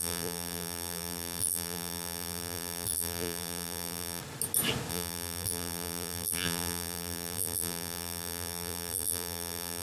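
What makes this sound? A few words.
clicks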